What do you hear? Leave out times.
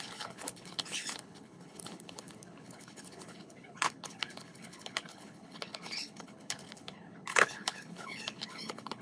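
A bristle paintbrush scrubbing small steel engine parts (gears, valves, bolts) in a shallow tray of liquid: wet swishing.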